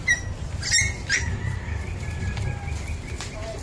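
An animal's short, high-pitched squeaks: four quick ones in the first second and a half, the loudest about a second in, then a thin, high, drawn-out whine lasting a second or so.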